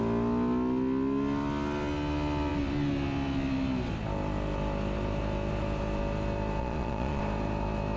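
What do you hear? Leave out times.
Tuned 125cc motorbike engine, with modified intake and exhaust and ignition advanced to 42 degrees, running under way.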